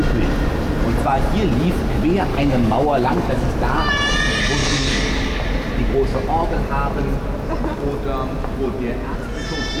cologne, dom cathedral, tourist guide
inside the cathedral - a tourist guide explaning historical details of the church
soundmap nrw - social ambiences and topographic field recordings
Deutschland, European Union, 23 April 2010